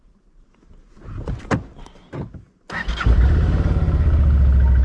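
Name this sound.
ATV engine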